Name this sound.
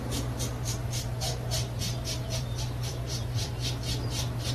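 razor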